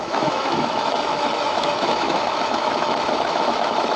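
Axial SCX24 1/24-scale RC crawler's small electric motor and gear drivetrain whirring under load as it crawls up a rock line: a steady whine with a fine rattle, picking up just after the start.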